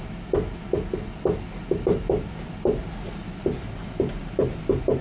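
Dry-erase marker writing on a whiteboard: a string of short, irregular strokes, about three a second.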